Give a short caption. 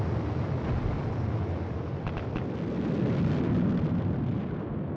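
Rocket thrusters of a Mars sky-crane descent stage firing with a steady, heavy rumble.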